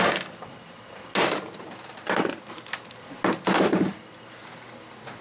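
Hammer blows driving a nail into a plastic toy spy watch held in pliers: sharp knocks about a second apart, with a quick cluster of two or three near the end.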